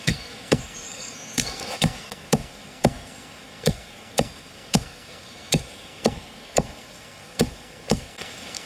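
Machete chopping into thin green saplings: about sixteen sharp chops at roughly two a second, stopping near the end.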